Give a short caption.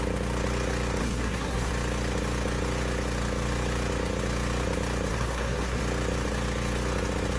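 Generator's single-cylinder OHV engine running rich, too much fuel for the air, with a full sound and uneven sputtering through its steady run.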